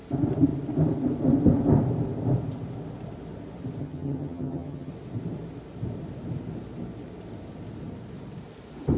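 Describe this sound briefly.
Thunder over heavy rain.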